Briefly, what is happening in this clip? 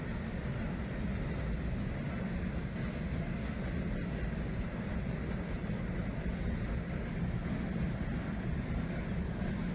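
Freight train of tank wagons, hauled by a Vectron electric locomotive, passing on the track, its wheels running over the rails.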